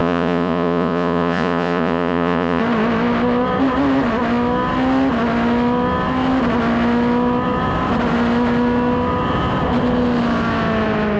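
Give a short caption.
Race car engine heard from the car itself, running at high revs under load.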